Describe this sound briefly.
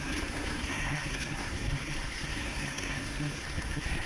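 Dirt bike engine running steadily as the bike rides over rough, rooted trail.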